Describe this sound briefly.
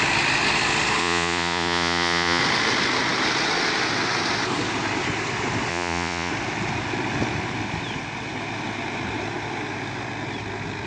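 Fiat 640 tractor's four-cylinder diesel engine running steadily under load as it drags a cultivator through a flooded paddy.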